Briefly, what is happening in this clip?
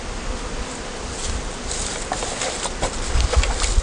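Honeybees buzzing around the hives, with rustling and a few low bumps on the microphone.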